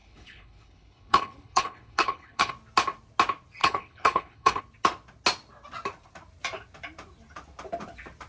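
Blacksmith's hand hammer striking metal on the anvil, a steady run of ringing blows about two and a half a second. The blows start about a second in and grow lighter toward the end.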